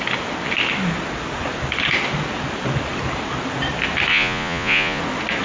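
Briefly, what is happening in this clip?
Square-1 puzzle being turned by hand: faint, irregular plastic clicks as its layers turn and slice.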